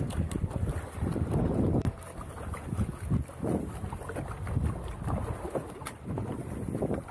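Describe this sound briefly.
Wind buffeting the microphone on a small open boat at sea.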